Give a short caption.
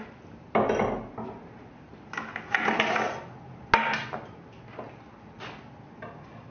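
Tin pie pans and kitchen ware being handled and set down on a wooden work table: about half a dozen sharp knocks and clanks spread through, with quieter scraping and rustling between.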